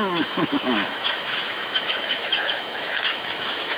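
A husky's paws scratching faintly at dirt as it digs, heard as soft scattered scrapes. A few brief vocal sounds come in the first second.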